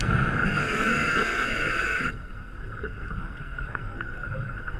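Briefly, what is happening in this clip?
A scuba regulator breathing underwater, heard through a camera housing.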